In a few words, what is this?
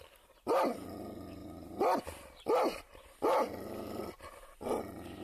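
dog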